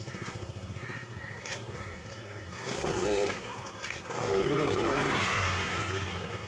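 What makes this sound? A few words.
motorcycle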